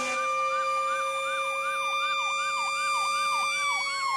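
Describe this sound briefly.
Several fire apparatus sirens sounding together as the units pull away, slow rising and falling wails overlapping.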